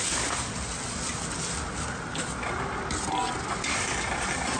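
Aluminium can being carried along the intake conveyor of a Tomra T-90 reverse vending machine, rattling and clinking over a steady low machine rumble, with one loud metallic clank about three seconds in.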